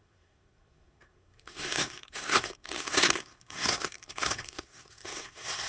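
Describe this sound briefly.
A sharp click.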